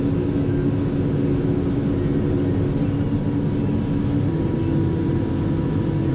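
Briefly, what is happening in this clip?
Steady drone of a tractor engine heard from inside the cab while driving alongside a working combine harvester.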